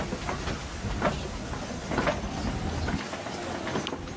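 Open-sided safari ride truck driving along, a low rumble with irregular rattles and knocks from its body. The low rumble eases about three seconds in.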